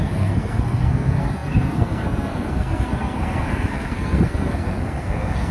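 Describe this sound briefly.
Road traffic on a city street.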